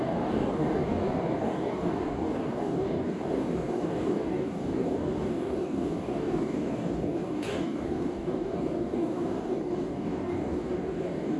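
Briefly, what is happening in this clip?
New York City subway express train running through a local station on the far track without stopping.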